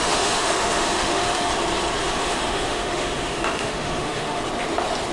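Pan of chopped green beans and onions in hot oil sizzling steadily, with soaked moong dal and its soaking water just added. Two faint ticks sound about three and a half and five seconds in.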